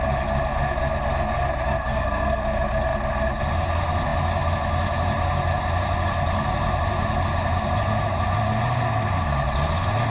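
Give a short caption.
BriSCA F1 stock cars' V8 engines running, a loud continuous engine noise.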